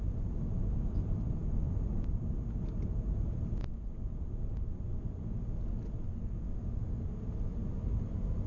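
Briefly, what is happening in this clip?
Ford Mondeo ST220's 3.0 V6 in steady, relaxed driving, heard from inside the cabin, where a steady low road and tyre rumble drowns out most of the engine.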